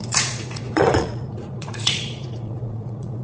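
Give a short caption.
Dungeness crab leg shell being cracked with a metal crab cracker: a run of sharp cracks and clicks with a few louder snaps.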